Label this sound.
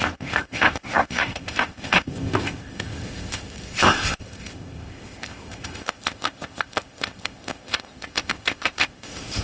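knife chopping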